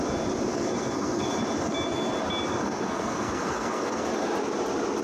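Ride-on live steam miniature train running along the track, heard from a riding car: a steady rumble of wheels on the rails.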